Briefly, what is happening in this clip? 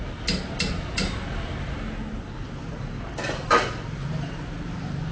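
Metal ladle clinking against a stainless steel stockpot as noodle-soup broth is ladled out.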